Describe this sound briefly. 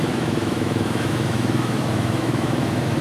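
Steady low hum of a running engine, unchanging throughout.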